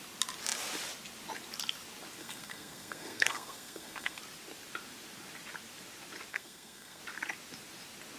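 A person chewing a jelly bean: faint, scattered small clicks of the mouth, the sharpest about three seconds in.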